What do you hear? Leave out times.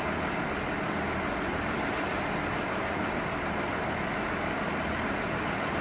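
Underfloor diesel engine of a Class 158 diesel multiple unit idling steadily. Two short hisses cut in.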